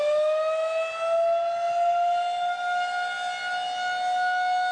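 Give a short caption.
Federal Signal 2001-SRNB rotating electromechanical siren winding up from a stop to a steady high tone, its loudness swelling and fading as the horn rotates.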